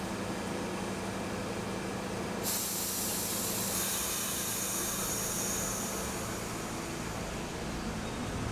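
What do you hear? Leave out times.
R68 subway car standing at the platform with a steady low hum.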